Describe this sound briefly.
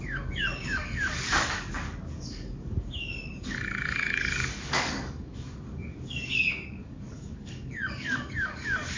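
Male Waterslager canary singing.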